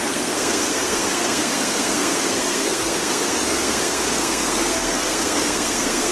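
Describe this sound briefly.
Steady rush of spring water falling and running down a stone wall in a tunnel's water-curtain display.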